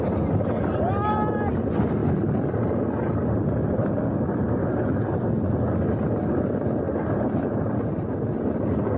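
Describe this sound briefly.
Gravity luge carts rolling down a wet asphalt track: a steady, loud rumble of the wheels, mixed with wind buffeting the microphone.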